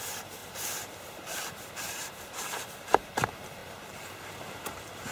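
Handling noise as the fishing rod is lifted: irregular rustling and rubbing, with two sharp clicks a little over two and a half seconds in that are the loudest sounds.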